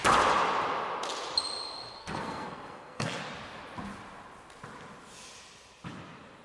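Four-wall handball rally: a rubber handball struck by gloved hands and smacking off the walls and hardwood floor, about one hit a second, each ringing with a long echo in the enclosed court. The loudest hit comes just after the start, and a short high squeak sounds about one and a half seconds in.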